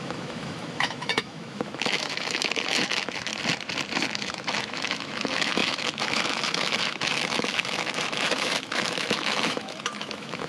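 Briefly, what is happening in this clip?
Heavy rain falling steadily, with light metallic clinks of a stainless cooking pot and its lid on a camp table.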